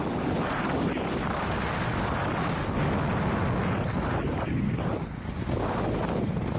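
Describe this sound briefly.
KTM 450 SX-F supermoto's single-cylinder four-stroke engine running under way with wind noise on the helmet microphone, on a test ride after a rebuild with a new Wössner connecting rod.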